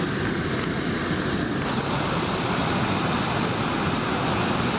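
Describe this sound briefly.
Small waterfall rushing over stacked stone ledges.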